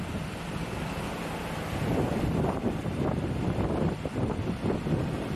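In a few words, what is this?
tractor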